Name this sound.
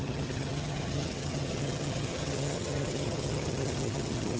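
freight train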